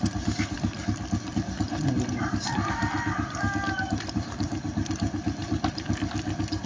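A rooster crowing about two and a half seconds in, over a steady low, fast-pulsing rumble.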